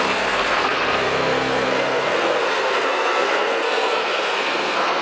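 Freight train passing close by, its wagons rumbling and rattling over the track in a steady dense noise. The deeper rumble drops away about halfway through as the last wagons go by.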